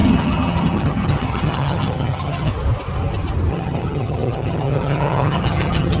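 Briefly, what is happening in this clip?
Outdoor ambience dominated by a steady low engine rumble from a vehicle, with a few short bird calls over it.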